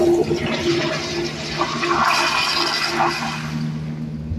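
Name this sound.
toilet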